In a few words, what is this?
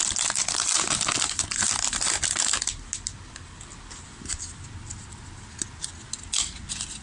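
foil wrapper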